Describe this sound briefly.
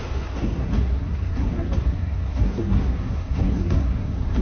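Automatic welded wire mesh machine running.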